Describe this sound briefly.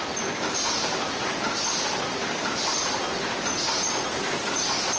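Double-wall paper cup machine running: a loud, steady mechanical clatter in a regular rhythm.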